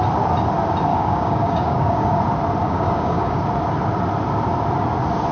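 São Paulo Metro Line 5-Lilac train running at steady speed on an elevated track, heard from inside the car: an even rolling rumble with a constant hum over it.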